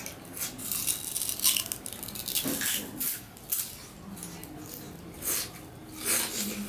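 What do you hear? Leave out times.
Raw sugarcane being bitten and chewed close to the microphone.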